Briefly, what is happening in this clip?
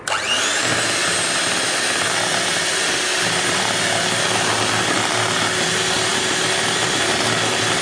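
Electric hand mixer (Vision) whisking egg whites in a plastic bowl.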